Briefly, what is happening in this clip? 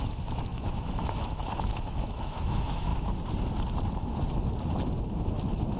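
Wind buffeting the microphone of a camera on a bicycle descending a snow-covered track, with a steady low rumble and irregular clicking and rattling from the bike rolling over the bumpy ground.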